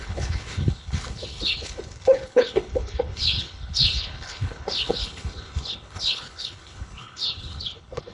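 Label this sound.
rooster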